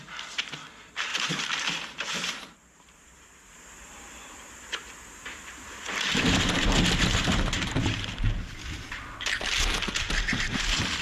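Sheets of paper crinkling and rustling as they are handled, in short bursts at first, then a longer, louder stretch of crumpling and handling noise over the second half.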